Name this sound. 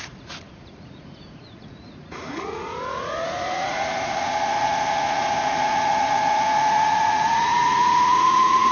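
RC plane motor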